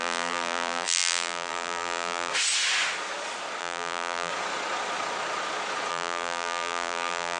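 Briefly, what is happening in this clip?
Semi truck running steadily.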